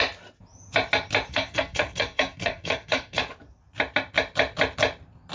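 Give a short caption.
Kitchen knife chopping vegetables on a wooden cutting board.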